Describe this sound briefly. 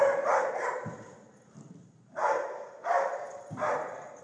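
A dog barking over and over: about fourteen sharp barks, coming in runs of two to five with short pauses between the runs.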